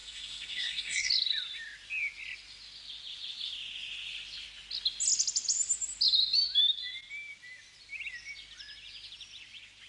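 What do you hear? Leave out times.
Songbirds singing: a run of varied warbling phrases with quick whistles, trills and rising and falling notes, coming in bursts with short pauses between them.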